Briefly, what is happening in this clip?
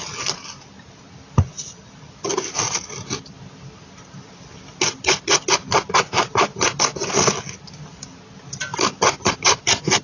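Camping gear handled at a canvas pouch, with steel mugs taken out: rustling and bursts of rapid clicking.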